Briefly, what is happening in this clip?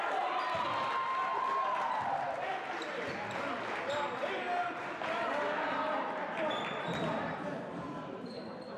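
Basketball game in a gym.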